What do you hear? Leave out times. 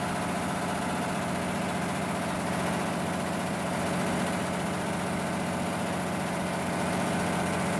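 Cummins 6B inline six-cylinder diesel generator set running steadily at governed speed, its alternator putting out 60 Hz (59.9 Hz on the controller). The engine note is loud and unchanging throughout.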